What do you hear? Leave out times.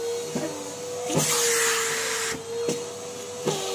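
Numatic Henry vacuum cleaner running, a steady motor hum under a rush of air from the hose, the air noise dipping several times as the sweatpant fabric is sucked against the nozzle.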